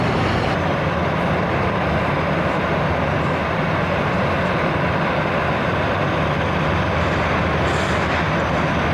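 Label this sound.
jet engine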